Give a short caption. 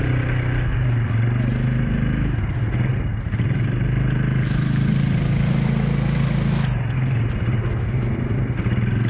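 ATV engine running as the quad is ridden, its pitch rising and falling with the throttle.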